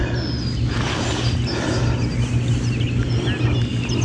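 Outdoor ambience: a steady low rumble under small birds chirping in short repeated calls, with sharper chirps coming more often near the end.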